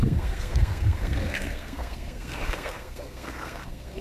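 Wind buffeting the microphone, heaviest in the first second and a half, over small waves lapping on a pebble lakeshore.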